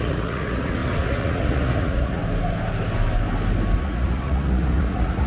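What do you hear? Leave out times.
City street traffic: vehicle engines running with a steady low hum under a continuous wash of road noise.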